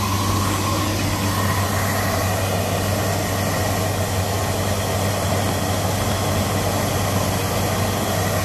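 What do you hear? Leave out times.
Carpet-cleaning extraction machine running through its wand and vacuum hose: a steady hum under a rushing suction hiss.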